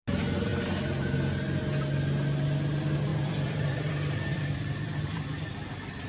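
An engine running steadily with a low hum and a faint high whine above it. The hum eases about five and a half seconds in. The sound cuts out completely for the first half-second.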